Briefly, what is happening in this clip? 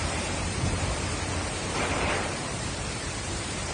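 Tropical cyclone wind and heavy rain: a steady rushing hiss.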